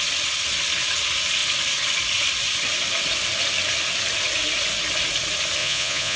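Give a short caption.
Steady sizzle of veal browning in oil in a stainless-steel pot, with a few light clinks of a spoon stirring sauce in a ceramic bowl.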